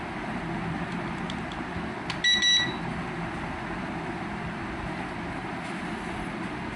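A toy RC helicopter's 2.4 GHz remote control transmitter giving two quick high-pitched beeps as it is switched on, its power light coming on. Faint steady room hiss otherwise.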